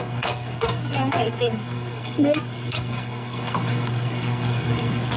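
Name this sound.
spatula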